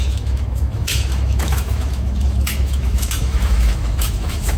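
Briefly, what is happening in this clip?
Hand pruning secateurs snipping cedar branches.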